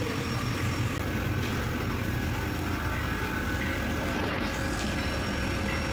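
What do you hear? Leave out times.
Steady low mechanical hum of workshop background.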